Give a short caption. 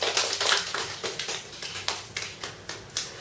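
Small audience applauding.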